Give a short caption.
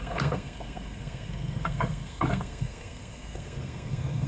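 Miniature steam locomotive getting under way: a few slow, uneven exhaust beats.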